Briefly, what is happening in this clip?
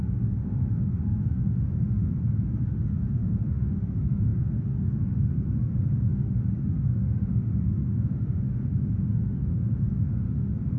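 Steady low cabin rumble of a jet airliner in flight, engine and airflow noise as heard beside a window over the wing.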